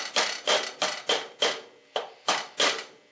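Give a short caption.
Brass hammer tapping a brass punch to drive the barrel pin out of an 1851 Colt Navy replica revolver's frame.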